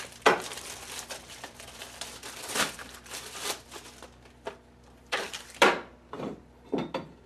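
Paper and plastic packaging crinkling as the tire changer's instruction manual is handled, then a few separate knocks as the red steel base pieces are shifted on the wooden bench.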